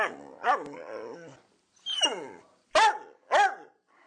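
A dog barking over and over, about six loud barks, two of them drawn out with a falling pitch. She is barking for attention because the petting has stopped.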